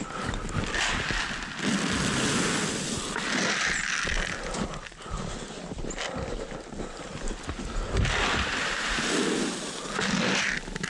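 Pigs grunting and squealing, with several short, loud squeals about three and a half seconds in and again near the end, over a steady rustle of movement.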